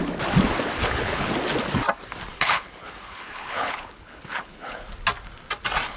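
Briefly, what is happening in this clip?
Kayak paddle strokes splashing in shallow water.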